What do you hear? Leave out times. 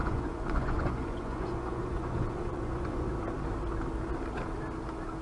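A vehicle driving along a snowy forest track.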